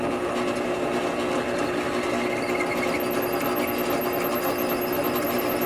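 Bench drill press motor running steadily while its bit drills into a clear acrylic (Perspex) cylinder, boring a deeper, wider hole for a screw.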